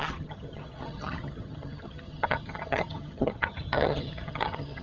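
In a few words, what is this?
kayak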